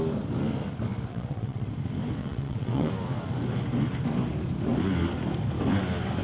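Enduro dirt bike engine revving in short bursts, pitch rising and falling, as the bike is ridden over logs.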